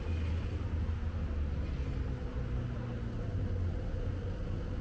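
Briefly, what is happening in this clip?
Steady low rumble of a vehicle driving slowly.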